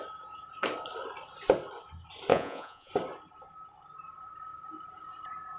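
Metal spoon stirring thick, mushy bread halwa in a steel pot, knocking and scraping against the pot four times in the first few seconds with soft wet sounds in between. A faint steady high whine runs underneath.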